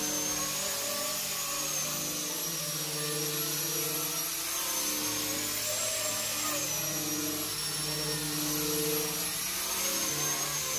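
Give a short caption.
Handheld angle grinder fitted with a sanding disc, running continuously while sanding a flat teak wood surface. Its high whine wavers up and down in pitch as the disc is pressed and moved over the wood.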